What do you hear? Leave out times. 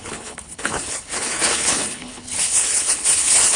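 Rustling and crinkling of a new cotton t-shirt being handled and lowered.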